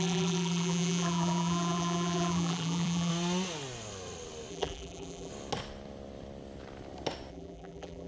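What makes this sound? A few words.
chainsaw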